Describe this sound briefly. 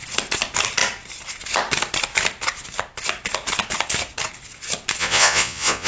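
A deck of oracle cards shuffled by hand.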